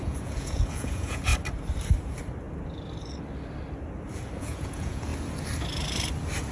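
Domestic cat purring steadily, close to the microphone, with a few soft low thumps between a half and two seconds in.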